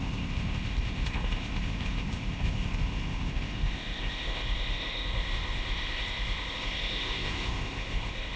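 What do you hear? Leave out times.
Ultralight aircraft's engine and propeller running steadily while it taxis, under a constant low rumble.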